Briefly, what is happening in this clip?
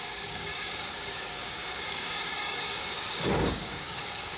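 GWR Manor-class 4-6-0 steam locomotive 7812 Erlestoke Manor starting a train at full power.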